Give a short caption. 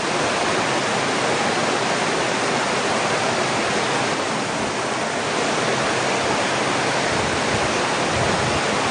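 A small stream running over rocks, a steady hiss of flowing water.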